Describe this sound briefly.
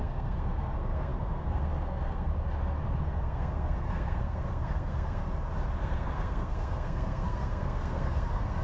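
Steady in-cab noise of a semi-truck cruising at highway speed: a low engine drone under constant tyre and road rumble.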